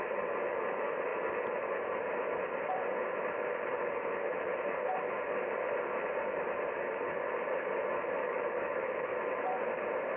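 Codan NGT SRx HF transceiver's receiver hiss: steady band noise on an open SSB channel coming through the radio's speaker. A few faint short key beeps sound as its buttons are pressed, and the hiss drops near the end.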